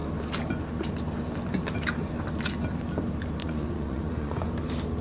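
Close-miked chewing and soft, wet mouth clicks of people eating a banana-blossom salad and fried milkfish by hand, over a steady low hum.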